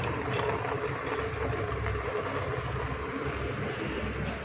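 Steady low rumble and hiss of a lit gas stove burner under an open pressure cooker of heating water and greens.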